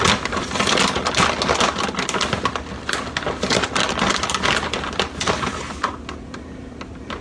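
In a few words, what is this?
plastic bag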